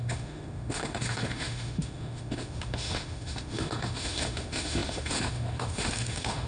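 Leaves and twigs of fallen tree branches rustling and crackling as someone pushes through them, with irregular small snaps and one sharper crack near the end.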